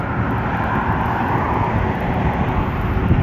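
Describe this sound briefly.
Steady rushing wind and low rumble on the microphone of a rider cycling along a paved bike lane.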